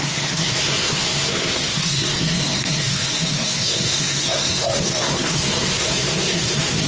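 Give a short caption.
Pork loin skewers sizzling faintly on a wire grill over wood coals, with a few scattered crackles.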